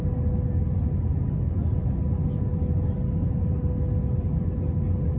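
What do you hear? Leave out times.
Steady cabin noise inside an Airbus A321 on final approach with flaps extended: a loud, even low rumble of the engines and airflow with a steady hum running through it.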